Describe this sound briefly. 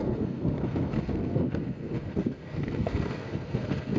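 Wooden dogsled sliding over snow behind a three-Samoyed team, making a steady rushing noise with faint irregular ticks and knocks.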